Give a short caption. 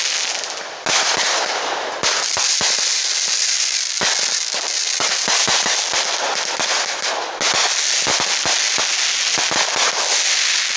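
A consumer firework cake firing in rapid, irregular succession: dozens of sharp bangs of shots launching and bursting over a continuous hiss of burning effects.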